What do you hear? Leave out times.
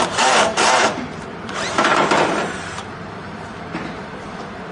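Cordless electric screwdriver whirring in short bursts as it drives screws out of a metal case.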